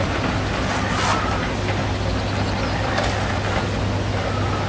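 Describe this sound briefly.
Steady outdoor background rumble with a low hum, with a few faint bird chirps over it.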